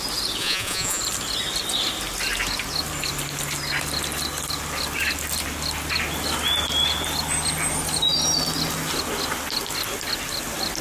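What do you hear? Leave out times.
Outdoor rural ambience: small birds chirp now and then over a faint, fast, regular ticking.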